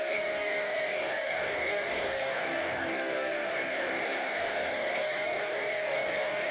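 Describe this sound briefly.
Engine of the light aircraft carrying the camera, running at a steady speed throughout, heard on board as a constant drone.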